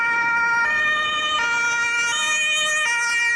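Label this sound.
ambulance siren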